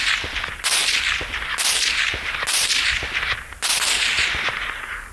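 Supersonic cracks of 5.56 bullets from a suppressed M4 passing close overhead at about 500 m: five sharp snaps, each about a second apart and each trailing off in a short echo. The suppressed rifle's report is much less than the crack.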